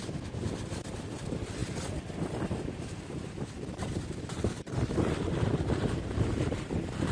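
Wind buffeting the microphone: a gusty, rumbling rush with a few brief crackles.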